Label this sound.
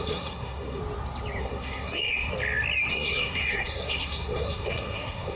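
bird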